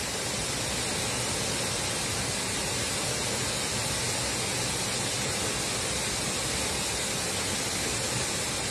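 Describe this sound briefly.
Waterfall cascading down over rock: a steady, even rush of falling water with no break.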